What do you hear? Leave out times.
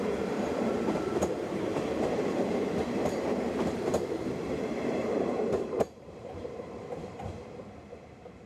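JR KiHa 40 series diesel railcar approaching and passing close by: its diesel engine and wheels grow steadily louder, with wheel clicks over the rail joints.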